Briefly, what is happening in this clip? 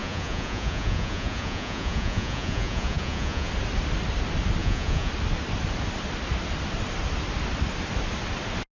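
Steady outdoor hiss of a forest glade.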